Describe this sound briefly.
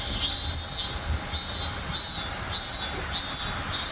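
A steady, high-pitched chorus of insects.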